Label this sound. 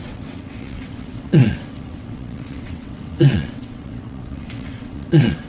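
grunting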